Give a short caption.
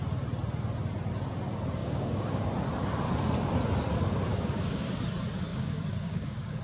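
A passing motor vehicle.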